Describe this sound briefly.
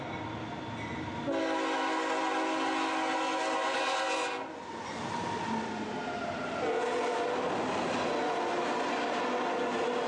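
Diesel freight locomotive's air horn sounding two long chords.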